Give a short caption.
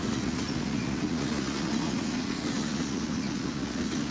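CP Rail double-stack container freight train passing.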